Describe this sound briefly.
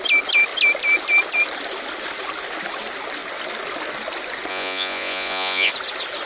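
Birdsong over the steady rush of a stream: various small birds chirp and trill.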